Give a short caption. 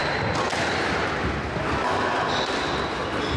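A squash rally.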